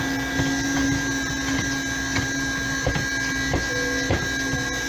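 Handheld stick blender motor running with a steady hum as it mixes a pitcher of coloured cold process soap batter, switching off just before the end. Three sharp knocks come in the second half.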